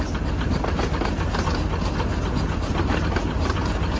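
15-inch-gauge miniature steam locomotive running along the track, heard from its footplate: a steady low rumble of the running gear with rapid clicking of wheels over the rails.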